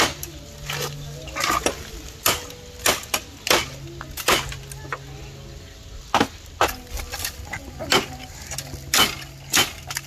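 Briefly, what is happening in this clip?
Machete chopping at green bamboo stems.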